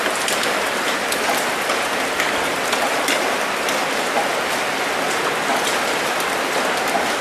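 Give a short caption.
Rain falling: a faint, steady hiss with scattered sharper ticks of single drops.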